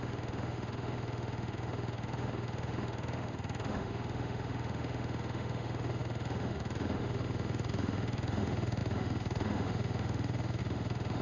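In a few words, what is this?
lawn mower engine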